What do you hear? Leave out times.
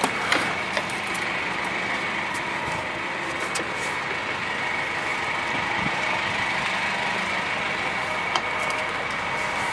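A steady mechanical hum runs throughout. Over it come a few light knocks as a hand handles the truck's painted wooden cargo-bed side boards.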